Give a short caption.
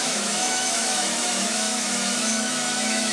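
Electric motors and propellers of a quad-rotor RC VTOL airplane hovering, a steady buzzing whine whose pitch keeps wavering up and down as the motor speeds change.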